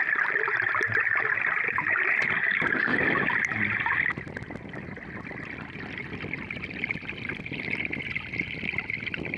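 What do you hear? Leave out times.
Rushing water, heard through a camera held underwater: first an even, loud hiss.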